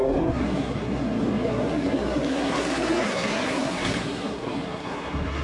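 1969 Chevrolet Corvette's aluminum big-block V8 running hard at high revs under acceleration. Its pitch drops sharply about half a second in, then climbs steadily again, and the sound swells as the car passes at speed around three to four seconds in.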